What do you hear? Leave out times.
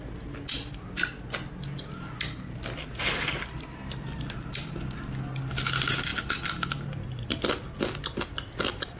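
Close-miked eating: crab shells cracking and crunching between the teeth, with chewing, in many sharp crackles and a few longer crunching bursts.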